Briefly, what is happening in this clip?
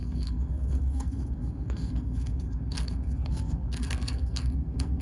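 Small plastic game pieces being handled: scattered light clicks and rustles over a low steady hum.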